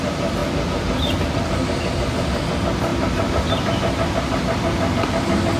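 A steady mechanical hum, as of an engine idling nearby, with a few faint short high chirps.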